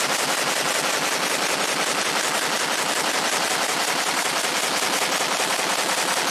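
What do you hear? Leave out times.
Fiber laser engraving the steel head of a sledgehammer: a steady, dense, rapid crackle as the beam ablates the metal surface.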